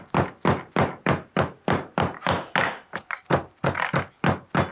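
Stone pestle pounding green leaves in a stone mortar: a steady run of loud thuds, about three and a half strokes a second.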